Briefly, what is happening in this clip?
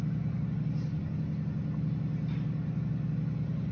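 Steady low background hum, with a few faint light ticks.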